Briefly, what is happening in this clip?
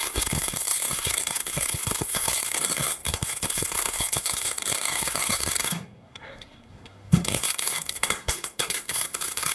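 Electric arc welding crackling and sputtering as the spider gears inside a differential are welded solid.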